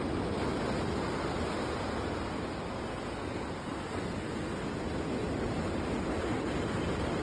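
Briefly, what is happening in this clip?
Ocean surf breaking and washing up a sandy beach: a steady wash of noise that swells and eases slowly.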